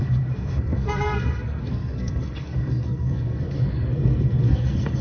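Steady engine and road rumble inside a moving car's cabin, with one short vehicle horn toot about half a second in.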